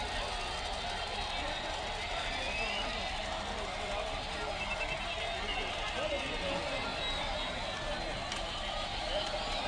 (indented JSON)
{
  "title": "Istanbul, Eminönü - Toys in motion - Market in passage underground",
  "date": "2010-09-02 13:09:00",
  "latitude": "41.02",
  "longitude": "28.97",
  "timezone": "Europe/Istanbul"
}